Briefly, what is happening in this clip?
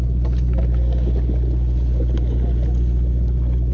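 Boat engine running steadily with a low drone. Faint voices are heard over it.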